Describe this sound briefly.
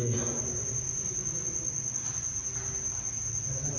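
Steady high-pitched trill of an insect.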